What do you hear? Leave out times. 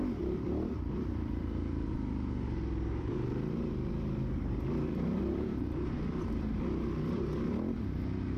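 Honda Transalp XL750's parallel-twin engine, breathing through a Mivv Dakar exhaust with an Arrow decat pipe, revving up and down under changing throttle as the bike is ridden off-road.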